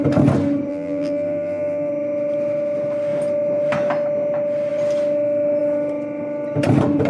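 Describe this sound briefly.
Swing-arm clicker press cutting leather with a steel die.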